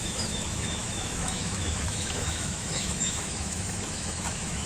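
Steady outdoor background noise with a low rumble, faint high chirps of birds or insects, and a few small ticks of people picking at food.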